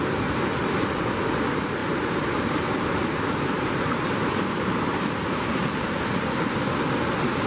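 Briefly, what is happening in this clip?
Waterfall pouring over a wide rock ledge and the creek's white-water rapids rushing over boulders below: a loud, steady rush of water.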